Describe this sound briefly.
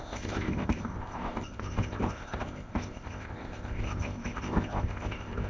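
Esker Japhy single-speed mountain bike riding fast down a dirt singletrack: tyres rolling and crunching on loose dirt.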